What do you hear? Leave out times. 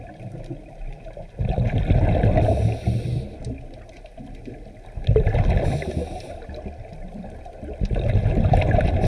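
Scuba divers' regulator breathing heard underwater.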